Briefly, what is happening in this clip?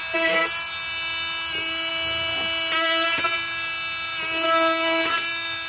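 FLEX FX4111 cordless oscillating multi-tool running steadily with a high, even buzz while its blade cuts through chunks of raw meat.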